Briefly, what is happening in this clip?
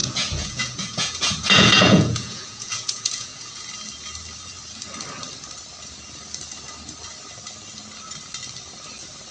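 Msemen flatbread frying on a hot, oiled heavy pan: faint sizzling, with a few sharp knocks and scrapes as the bread is pressed and turned.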